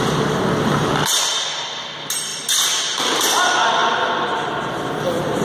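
Steel training longswords (feders) striking in a fencing bout: one sharp clash about a second in, then a few lighter knocks, with voices in the hall.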